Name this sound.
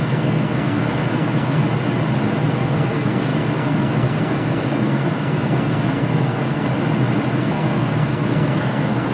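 fan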